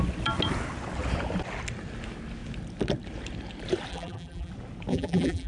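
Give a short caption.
Metal tube sections of a camping cot frame knocking and clacking together as they are handled and fitted.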